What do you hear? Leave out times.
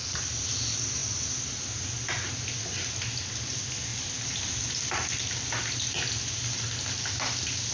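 Potato fries frying in hot oil in a pan.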